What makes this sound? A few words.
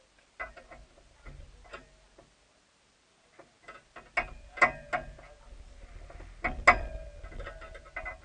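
camera handling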